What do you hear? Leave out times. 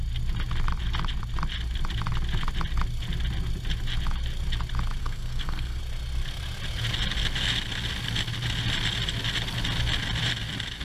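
Cessna single-engine piston aircraft running at low power as it rolls along a grass airstrip, heard from outside the cabin with wind noise.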